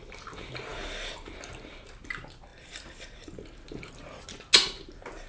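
Close-miked eating sounds as rice and spicy beef stew are eaten by hand: quiet chewing and small wet mouth clicks, with one sharp, louder smack near the end.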